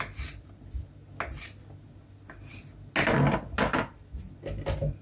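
Kitchen knife slicing cherry tomatoes on a bamboo cutting board: a few short cuts with the blade meeting the wood. A little after halfway comes a louder scrape and knock on the board.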